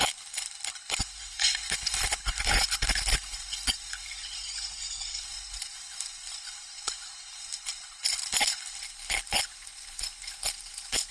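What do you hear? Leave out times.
Shallow rocky stream trickling over stones.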